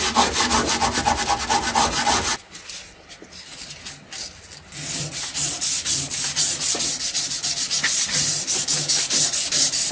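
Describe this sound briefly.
A hand-held abrasive scrubbed back and forth along the rusted steel blade of a Mauser 98K bayonet in fast, even strokes, taking off rust and pitting, with a few short pauses along the way.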